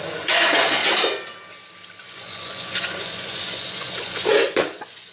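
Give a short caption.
Kitchen washing-up.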